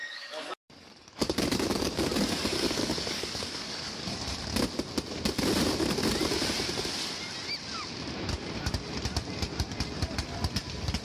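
Children's voices at play for about a second, then, after a brief break, fireworks crackling and popping in rapid clusters over crowd noise. The pops get thicker toward the end.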